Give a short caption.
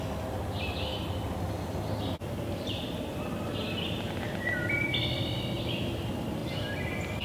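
Woodland ambience: several birds singing short, repeated chirping phrases over a steady low background noise.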